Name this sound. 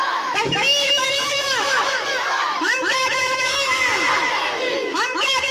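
shouting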